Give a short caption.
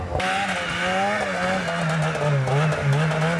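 Arctic Cat 370 snowmobile's two-stroke engine revving up and down over and over as it is ridden hard through snow.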